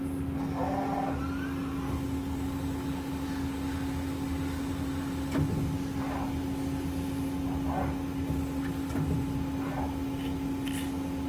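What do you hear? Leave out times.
Okuma LB15 CNC lathe running with a steady hum over a low rumbling machine noise.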